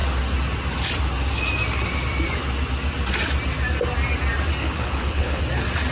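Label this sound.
water splash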